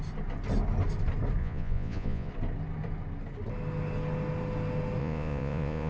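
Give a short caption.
Heavy diesel vehicle heard from inside its cab while driving over a rough dirt haul road, the engine drone mixed with cab rattles and knocks.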